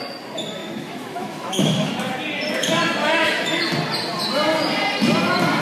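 A basketball bouncing on a hardwood gym floor during play, among indistinct, echoing voices of spectators and players in a large gymnasium.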